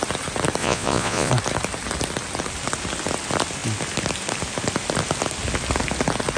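Steady rain falling, an even hiss with many sharp taps of individual drops landing.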